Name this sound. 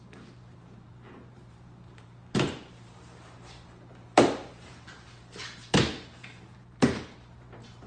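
cordless drill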